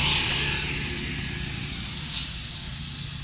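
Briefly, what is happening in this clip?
A motor engine droning steadily, slowly fading.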